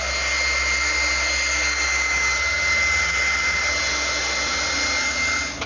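Handheld hair dryer blowing on wet hair: it comes on, runs with a steady rushing air noise and a thin high whine, then cuts off sharply just before the end.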